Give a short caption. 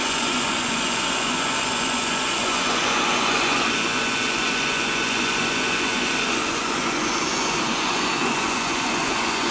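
Xiaomi Roborock S5 robot vacuum running while it is driven by remote control: a steady whir with whining tones that swell and ease as it moves.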